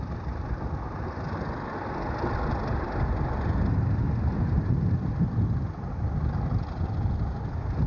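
Class 31 diesel-electric locomotive's English Electric engine running, a steady low rumble that is a little louder around the middle.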